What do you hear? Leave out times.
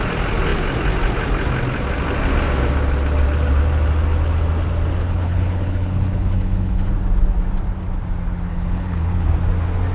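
A large engine running with a steady low hum.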